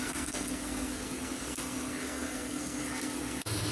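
Whole black peppercorns sizzling in hot oil in a kadai, a light hiss with a few small crackles, over a steady low hum that drops lower after a brief break about three and a half seconds in.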